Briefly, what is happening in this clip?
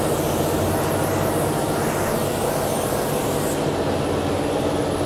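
Gear-driven roll forming machine running as steel sound-barrier panels pass through its rollers, which clamp the edges.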